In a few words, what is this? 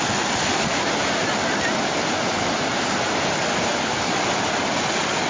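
ocean waves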